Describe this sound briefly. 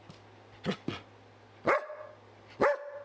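A dog barking repeatedly.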